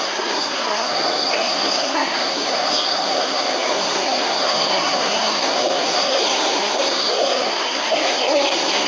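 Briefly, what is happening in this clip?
Outdoor ambience dominated by a steady insect chorus, high continuous trilling over a wash of background noise.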